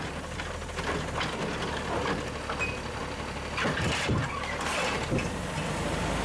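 Peterbilt 320 garbage truck's compressed-natural-gas engine running steadily while the Heil DuraPack 7000 automated side-loader arm lowers the emptied cart, with several knocks and clatters. Near the end the engine grows louder as the truck pulls away.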